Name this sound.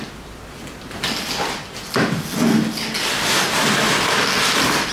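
fabric bag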